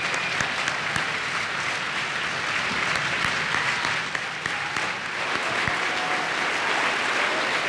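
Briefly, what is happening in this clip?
A large audience applauding, a dense patter of many hands clapping.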